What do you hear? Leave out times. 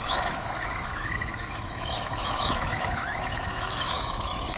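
Radio-controlled rally car running on loose dirt, its small motor whining and rising and falling in pitch as it is throttled around a post.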